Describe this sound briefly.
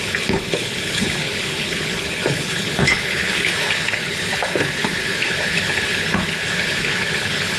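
Sizzling in a pot of sautéing onion, garlic and ginger as raw chicken feet are added by hand, a steady sizzle broken by about eight scattered sharp knocks as the pieces go in.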